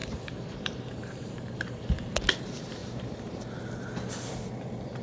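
Handling noise from small plastic toy pieces and a cup on a wooden table: faint scattered clicks, with two light knocks about two seconds in, over a steady low hum.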